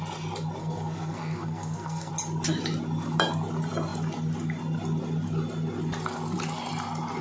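A white ceramic bowl clinking against the rim of a metal cooking pot as raw eggs are slid from it into simmering curry gravy: several short sharp clicks over a steady low hum.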